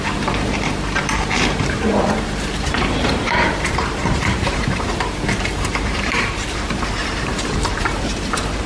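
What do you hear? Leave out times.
Irregular clicks, taps and knocks as a Tonka T6 toy bulldozer's rubber tracks are worked over its wheels and its pressed-steel track frames are handled.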